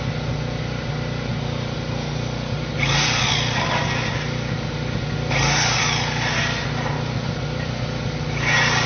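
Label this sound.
reciprocating saw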